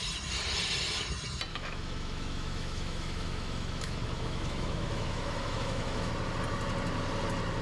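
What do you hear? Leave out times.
Subaru Forester running on a lift with its rear wheel spinning, making a steady rolling, roaring hum: the sign of a worn right rear hub bearing.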